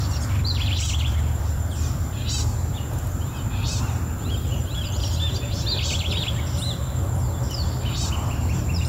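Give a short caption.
Outdoor ambience: birds chirping and calling in many short notes, over a steady high-pitched whine and a low rumble.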